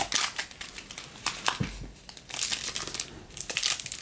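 Foil wrapper of a 2015 Panini Diamond Kings baseball card pack crinkling as it is handled and opened, with irregular crackles throughout and a low thump about one and a half seconds in.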